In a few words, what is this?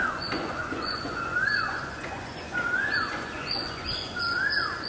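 bird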